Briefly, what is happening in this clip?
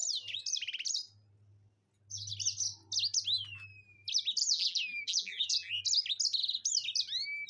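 Caged sanger finch singing hard and without let-up: long rolling runs of rapid high chirps, trills and down-slurred notes.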